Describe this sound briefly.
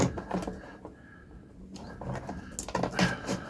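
A small mail parcel being opened by hand.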